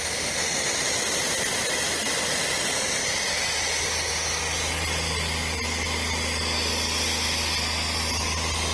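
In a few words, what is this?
air compressor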